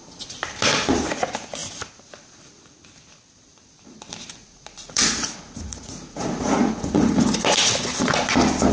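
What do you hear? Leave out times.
A sheet of origami paper being folded and creased by hand: the paper rustles and crinkles sharply as fingers press and run along the folds. The sounds come in several short bursts with quiet pauses between them.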